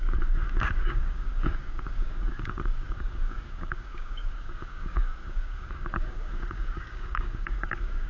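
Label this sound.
wind noise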